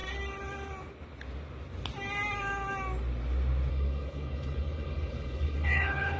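Domestic cat meowing three times, each call drawn out for under a second at a steady pitch, as it is teased by a hand in play fighting. A low steady rumble sits underneath from about halfway on.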